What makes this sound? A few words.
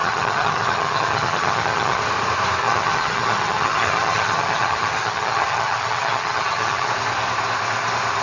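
motorcycle engine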